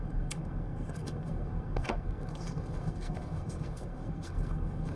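Football trading cards being slid and flipped through by hand: faint soft flicks and clicks of card against card, with two sharper clicks about two seconds in.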